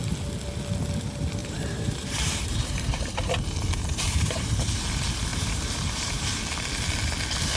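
Steak sizzling in a pan on a camping gas stove. It is turned over with a fork about three seconds in, with a few light clinks, and the sizzle grows louder once the raw side meets the hot pan.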